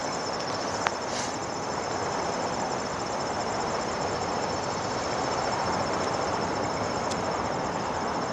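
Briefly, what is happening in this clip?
Insects trilling steadily in the grass, a continuous high-pitched trill over an even wash of background noise.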